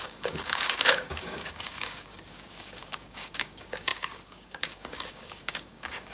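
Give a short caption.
Paper rustling and crinkling in short, irregular bursts with occasional sharper taps, as hands leaf through the pages of a handmade junk journal and shuffle loose paper pieces.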